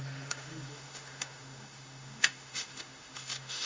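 Scissors trimming the excess paper at a card's edge: a few faint, separate snips, the sharpest about two and a half seconds in, over a low steady hum.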